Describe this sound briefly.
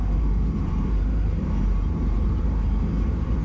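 Bobcat T770 skid steer's diesel engine running at about 2,400 rpm, heard from inside the cab.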